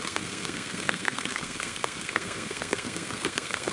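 Falling water drops pattering steadily, heard as an even hiss with many small ticks scattered through it.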